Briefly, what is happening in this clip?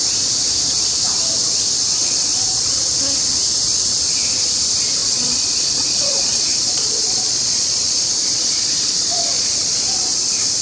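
Steady, high-pitched drone of insects calling, with faint short chirps underneath.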